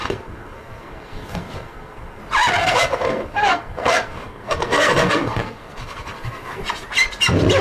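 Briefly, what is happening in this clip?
Inflated latex balloon being handled and written on with a marker pen: irregular short squeaks and rubs of pen tip and fingers on the rubber.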